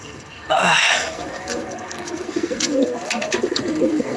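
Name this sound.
pigeon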